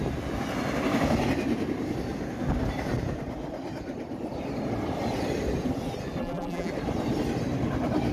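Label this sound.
freight train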